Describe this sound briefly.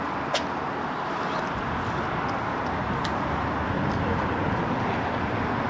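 A car driving past on a city street.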